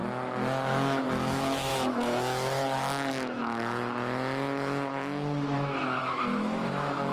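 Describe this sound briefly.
Car drifting in circles: the engine is held at high revs, its pitch rising and falling.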